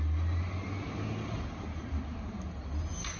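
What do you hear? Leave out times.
Diesel garbage truck running.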